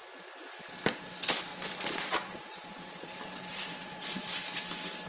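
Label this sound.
kittens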